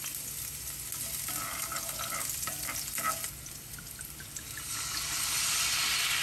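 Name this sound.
frying pan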